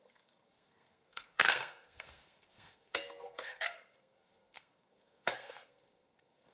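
Metal kitchen tongs clanking against the inside of a stainless steel pot while lifting out roasted red bell peppers. There are about five separate clanks, starting about a second in, some ringing briefly.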